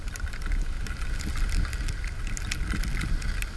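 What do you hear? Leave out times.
Skis sliding and scraping over snow through a run, with frequent small clicks and scrapes and a low wind rumble on the microphone.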